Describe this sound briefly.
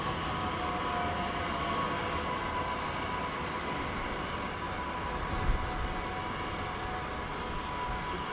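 A red DB Regio electric multiple unit passing on the tracks.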